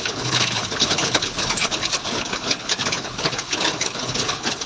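Heavy rain falling during a storm, a dense, rapid run of drops striking the surface.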